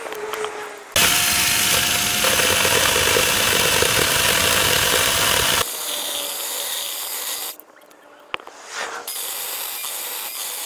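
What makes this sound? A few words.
chainsaw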